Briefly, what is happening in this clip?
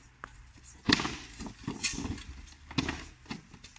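Wooden practice spears clacking against each other and against wooden shields in sparring, a long run of sharp, irregular knocks.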